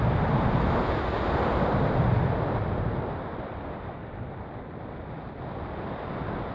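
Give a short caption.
Wind rushing over an ASW28 RC glider's onboard action camera in flight. It is a steady rush of air with no motor tone.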